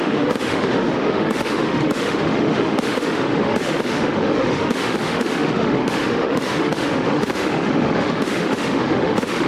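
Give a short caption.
Professional fireworks display going off in a dense, unbroken barrage: rapid overlapping bangs and crackles with no pause between them, setting in suddenly.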